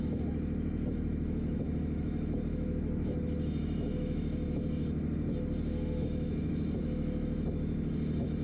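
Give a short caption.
Motorboat engine running steadily at speed, with water rushing and spraying off the hull.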